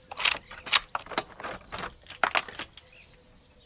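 A door's lock and handle being worked: a run of irregular clicks and rattles lasting about two and a half seconds as the locked door is unlocked and opened.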